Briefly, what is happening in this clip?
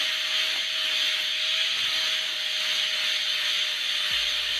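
Corded electric angle grinder running continuously with a steady whine, its disc grinding away the fibrous husk of a coconut.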